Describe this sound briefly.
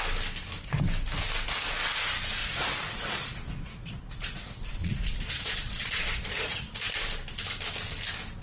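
Plastic trading card pack wrappers crinkling as baseball card packs are torn open and handled, in irregular bursts of crackling.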